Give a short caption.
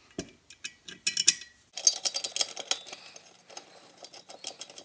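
Steel mounting brackets and an LED work light being handled and fitted together by hand.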